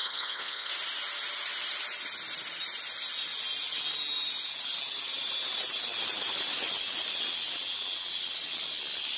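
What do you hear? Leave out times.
Corded angle grinder with a cut-off disc cutting into the metal housing of a car's fuel pressure regulator: a steady, loud, high-pitched grinding.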